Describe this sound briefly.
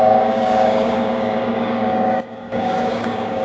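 Ski racing boat engine running at speed, a steady droning note.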